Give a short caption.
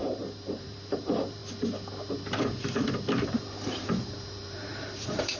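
Light metal-on-metal clinks and taps as a fly cutter is fitted into a three-jaw lathe chuck and the jaws are tightened with a chuck key.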